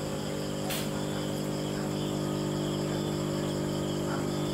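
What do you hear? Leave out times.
Steady hum of aquarium pump and filter equipment, several low tones held without change, under a continuous high, evenly pulsing chirping like crickets.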